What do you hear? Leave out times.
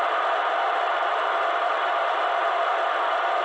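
Steady FM radio static hiss from a TYT TH-9800 transceiver tuned to the ISS downlink on 145.800 MHz, its squelch open on a weak or absent signal between the astronaut's transmissions.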